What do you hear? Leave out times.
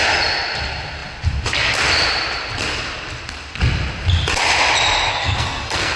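Squash rally.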